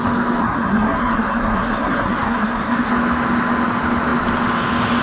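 Steady hiss with a faint constant electrical hum: the recording's background noise, with no distinct event, and a faint tick near the end.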